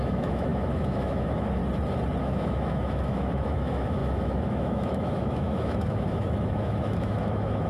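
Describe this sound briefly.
Steady road and engine noise inside a moving car's cabin, with a thin steady high tone running under it.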